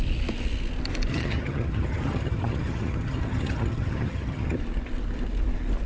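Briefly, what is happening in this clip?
Mountain bike riding fast down dirt singletrack, picked up by a chest-mounted camera: a steady rumble of wind on the microphone with tyres rolling over dirt. Frequent rattles and clacks from the bike come over bumps, and a higher whir comes and goes.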